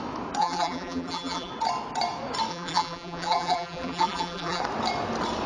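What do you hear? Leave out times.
Samba street percussion band playing a steady rhythm.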